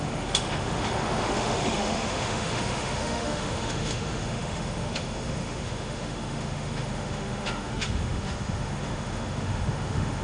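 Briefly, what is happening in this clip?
A vehicle engine idling steadily, with scattered sharp metallic clicks from work on a trailer hitch and jack.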